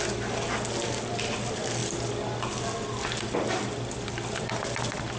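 Hands mixing and squeezing mashed boiled potato with spices and chopped coriander in a plastic bowl: faint soft squishing and crackling, with a few sharp little clicks about four and a half seconds in.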